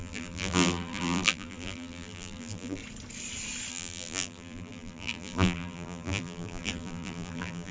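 Water sloshing around a small boat, with a few short knocks and a brief hiss about three seconds in, over a steady low hum.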